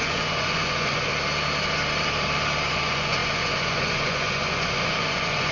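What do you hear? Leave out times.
ISEKI TJV tractor's diesel engine running steadily while the tractor tills with its rotary tiller, heard from inside the closed cab: an even drone with a constant low hum.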